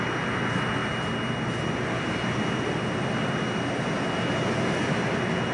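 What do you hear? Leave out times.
Steady engine and road noise inside a moving bus.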